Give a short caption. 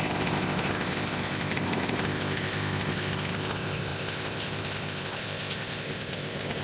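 Engine of a small wooden river ferry boat running steadily under way, a loud, even low hum.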